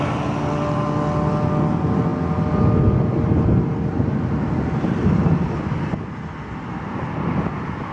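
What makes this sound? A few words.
airplane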